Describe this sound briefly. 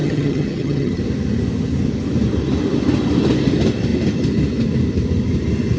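Double-deck passenger coaches rolling past at close range.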